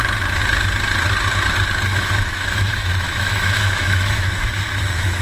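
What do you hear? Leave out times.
Racing kart's engine running hard at race speed, heard from on board the kart, a loud continuous engine note with no breaks.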